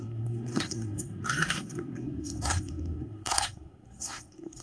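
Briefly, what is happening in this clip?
A person eating, chewing and biting food with irregular crisp crunches over soft, wet mouth sounds.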